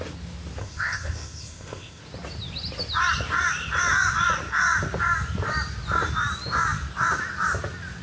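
A crow cawing: one call about a second in, then a quick run of about a dozen caws, roughly two to three a second, from about three to eight seconds in.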